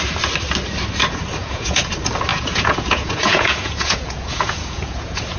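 Paper pages of a handmade junk journal being turned and handled: faint scattered rustles and flicks of paper, with a few sharper ones.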